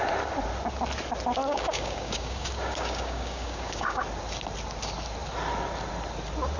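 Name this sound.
chicken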